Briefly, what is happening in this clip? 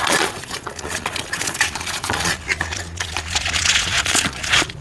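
Cardboard box insert and plastic bubble wrap being handled and pulled out of a box.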